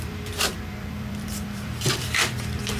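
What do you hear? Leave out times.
Paper rustling and rubbing as hands press and smooth a glued paper strip onto a collaged journal page.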